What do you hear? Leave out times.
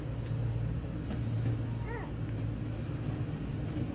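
Miniature park train running, heard from a riding car: a steady low hum with rolling noise.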